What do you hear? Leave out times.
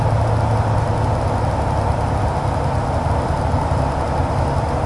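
Steady drone of a Sonex Waiex's Corvair 3.0 air-cooled flat-six engine and propeller heard inside the cockpit during a descent.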